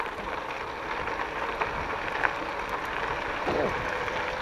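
Bicycle tyres rolling over a dirt and gravel track, a steady crunching rush with scattered small clicks and rattles from the bike, and wind on the microphone.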